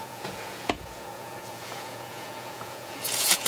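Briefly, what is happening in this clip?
A faint steady hum with a few small clicks.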